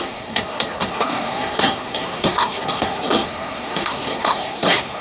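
A metal ladle and spatula clanking and scraping against a wok as egg fried rice is stir-fried and tossed, with sharp irregular strikes a few times a second. A steady frying sizzle runs underneath.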